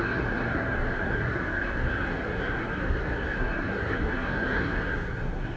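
Surf washing onto the beach, with a steady high whine over it that fades a little near the end.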